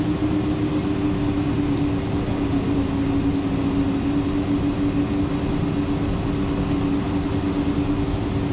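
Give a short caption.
Cabin noise of a Boeing 777-200 taxiing, its Pratt & Whitney PW4000 turbofans at low taxi power.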